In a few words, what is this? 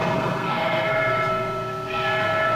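church bell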